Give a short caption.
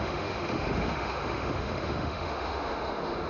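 Scania G270 truck's diesel engine idling steadily, with several short low rumbles of wind buffeting the microphone.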